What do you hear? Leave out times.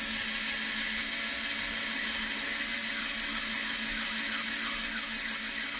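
Battery drill running steadily, spinning a power-tool motor armature while a hand file scrapes its copper commutator, a steady motor whine with a rasping scrape; the file is cleaning corrosion and carbon-brush tracks off the commutator.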